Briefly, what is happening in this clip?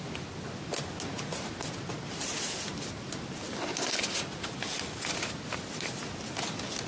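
Origami paper being folded and creased by hand: irregular rustling and crinkling with many short, sharp crackles as flaps are pressed flat.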